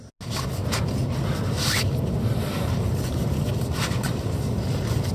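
Laces of a La Sportiva climbing shoe being pulled tight through the eyelets: several short rasping pulls, the loudest about one and a half seconds in, over a steady low rumble.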